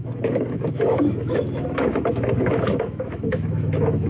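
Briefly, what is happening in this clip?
Steady low motor hum, like an engine running, under a scatter of sharp clicks and knocks from handling the sheep on the wooden pen floor.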